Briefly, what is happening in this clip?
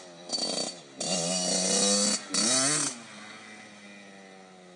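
Kawasaki KX60 dirt bike's small two-stroke single-cylinder engine revving in repeated throttle bursts, its pitch rising and falling as the bike is ridden.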